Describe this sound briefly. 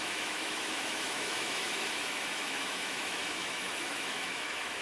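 Piper Pawnee's piston engine and propeller running in flight, heard from inside the cockpit under a steady rush of airflow.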